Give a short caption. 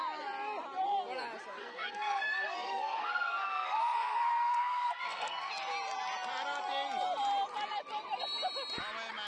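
A large crowd of spectators cheering and shouting, many high voices yelling at once.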